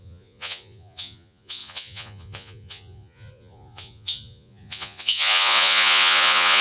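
Mustard seeds popping in hot oil in an aluminium kadai: scattered sharp pops and crackles. About five and a half seconds in, curry leaves hit the oil and a loud, steady sizzle takes over.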